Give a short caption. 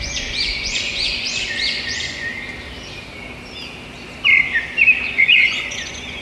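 Australian magpies calling.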